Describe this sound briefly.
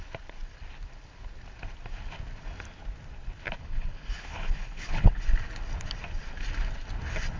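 Mountain bike riding down a dirt trail: wind buffeting the microphone and the tyres rumbling over the ground.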